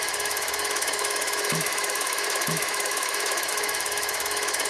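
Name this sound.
film projector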